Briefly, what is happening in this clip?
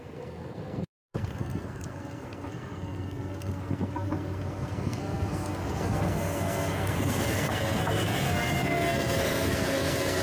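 Terex SKL873 wheel loader's diesel engine running under work.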